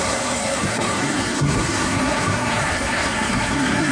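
Industrial liquid filling machine for glass-cleaner fluid running: a steady mechanical hum with several constant tones, broken by two sharp knocks about one and one and a half seconds in.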